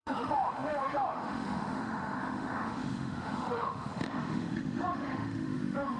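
Motocross bike engine running steadily at low revs, with a man's voice talking over it on and off.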